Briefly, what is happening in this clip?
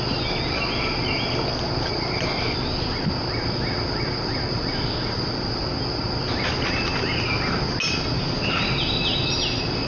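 Insects droning steadily at a high pitch, with a few sharp metal clinks from the steel ladder tree stand being worked on and taken down.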